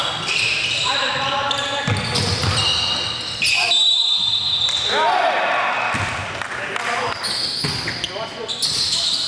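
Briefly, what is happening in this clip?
A basketball being dribbled on a hardwood gym floor, with players' voices echoing through the large hall.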